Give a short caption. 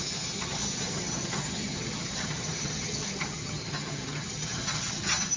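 Small 0-4-0 Porter steam locomotive moving slowly past, its steam hissing steadily.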